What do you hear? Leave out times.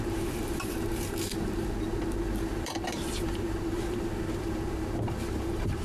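Metal skewers clicking and clinking against a stainless steel bowl as chunks of beef liver, sheep's tail fat and onion are threaded onto them, with scattered sharp clicks over a steady low hum.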